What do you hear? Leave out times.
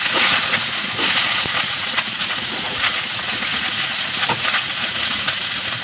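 Vegetables sizzling in hot oil in an aluminium karahi, with a metal spatula scraping and clicking against the pan as they are stirred.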